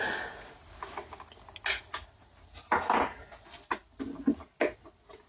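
A handful of light knocks and clicks, spread out with pauses between them, from handling a wooden box as its lid is lifted open.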